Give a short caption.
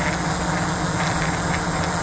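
Multirotor drone's motors and propellers humming steadily.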